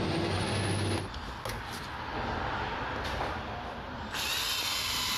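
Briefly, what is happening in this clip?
Electric drill boring a small hole through a plastic car interior trim panel.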